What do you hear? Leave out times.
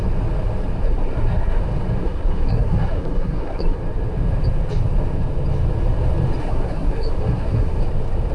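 Steady engine drone and road noise heard from inside the cab of a 2004 International truck cruising at an even speed.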